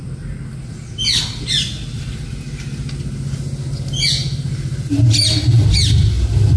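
A bird calling: short calls that each fall quickly in pitch, mostly in pairs, repeated through the stretch. From about four and a half seconds in, a louder low rumble runs underneath.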